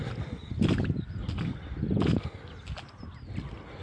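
Footsteps on wet concrete runway slabs, a step about every three quarters of a second, growing quieter after about two and a half seconds.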